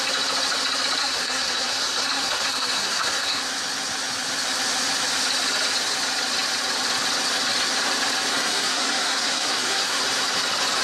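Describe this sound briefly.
Water-well drilling rig running steadily under load, its engine driving the rotating drill string into the borehole.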